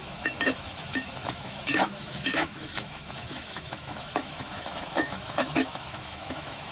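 Metal spatula scraping and clinking against a wok while stir-frying cucumber and egg: about eight sharp clinks in a few quick clusters.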